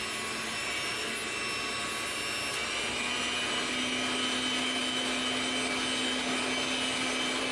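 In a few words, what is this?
hand mixer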